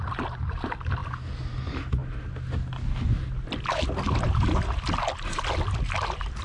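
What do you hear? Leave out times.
Water splashing and sloshing against a kayak hull, with many small knocks and clicks.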